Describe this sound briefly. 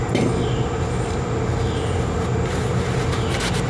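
Sharp ratchet-like metal clicks from hand work on a disc brake.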